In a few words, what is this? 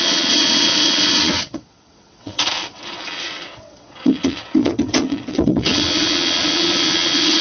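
cordless drill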